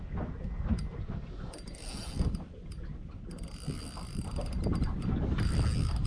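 Spinning reel being cranked to wind in a hooked fish: its gears tick rapidly in spells, over a low wind rumble.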